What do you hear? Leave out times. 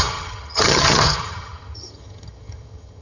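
Hand and power tools at work on a car's front suspension and brakes: scattered clanks and knocks.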